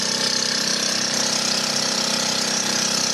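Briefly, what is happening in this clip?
A small fishing boat's engine running steadily.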